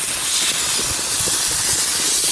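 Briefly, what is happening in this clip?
Smoky campfire under a jerky drying rack hissing steadily with faint crackles.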